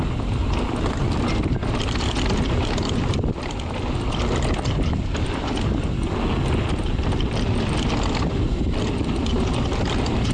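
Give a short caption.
Mountain bike riding fast down a dry dirt singletrack: a continuous rush of tyre and wind noise, with constant clattering and knocks from the bike as it runs over bumps and roots.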